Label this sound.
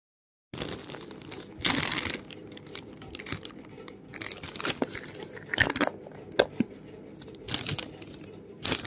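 handling noise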